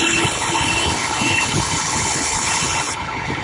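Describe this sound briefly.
Bench grinder running while the steel blade of a thread-cutting cutter is held against the spinning wheel to sharpen it: a steady grinding hiss over the motor's hum.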